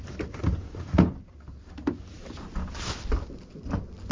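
Handling noise from a phone camera: irregular knocks and rubbing thuds as it moves against clothing, over a low steady rumble. The loudest thumps come about a second in and again near the end.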